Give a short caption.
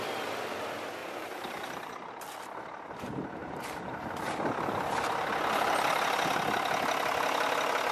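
Mack E7-350 inline-six diesel engine idling steadily, heard up close in the engine bay.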